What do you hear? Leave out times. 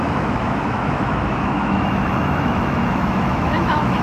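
Steady city traffic noise, an even rumble and hiss, with faint talking mixed in.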